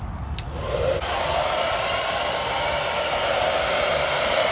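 Handheld hair dryer switched on about half a second in, its motor spinning up and then blowing steadily, used as a heat gun to melt crayons on a poster board.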